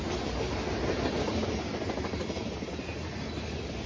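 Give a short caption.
Freight cars of a manifest train rolling past.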